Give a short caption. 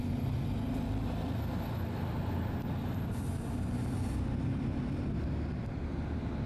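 Inside a Nissan Diesel KC-RM route bus, its 6.9-litre FE6E six-cylinder diesel running slowly and idling with a steady low drone.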